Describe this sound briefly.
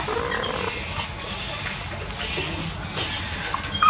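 A litter of young puppies suckling at their mother: many small wet clicks and smacks.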